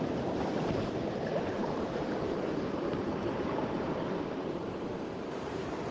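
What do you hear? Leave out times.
Shallow muddy floodwater rushing and sloshing as someone wades through it.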